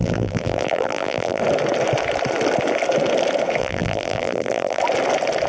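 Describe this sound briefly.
Underwater ambience picked up by a camera over a coral reef: steady water noise with constant fine crackling and a few low thumps.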